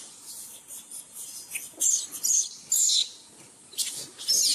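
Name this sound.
baby monkey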